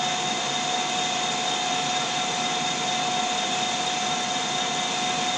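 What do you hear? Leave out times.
Large engine lathe running steadily, spinning a heavy steel workpiece, with a constant machine noise and two steady whining tones, one mid-pitched and one high.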